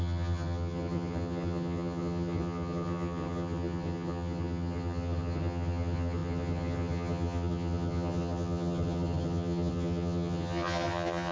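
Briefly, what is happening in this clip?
A Massey-Harris tractor engine runs steadily, driving a 1940s International silo filler by a flat belt.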